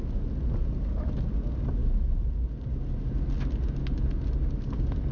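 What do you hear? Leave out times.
Car running noise heard inside the cabin while driving on wet, rainy streets: a steady low rumble of engine and tyres.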